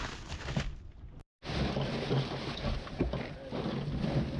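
Plastic bags of ice crinkling and ice cubes rattling as fish are packed into an esky to make an ice slurry, with wind on the microphone and a steady low hum underneath. The sound cuts out completely for a moment about one and a half seconds in.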